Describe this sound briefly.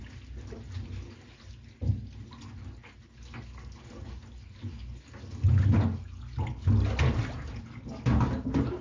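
Tap water running into a stainless steel sink and a small metal bowl while potatoes are rubbed clean by hand under the stream.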